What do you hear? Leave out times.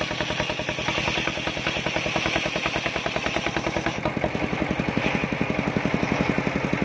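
Engine-driven large circular saw ripping waru wood into battens: a steady engine drone under the hiss of the blade cutting.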